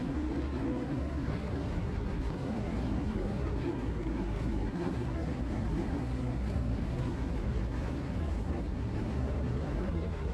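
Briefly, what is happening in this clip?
Loud, steady road traffic along a busy city boulevard, with a steady hum that slowly drifts down and back up in pitch.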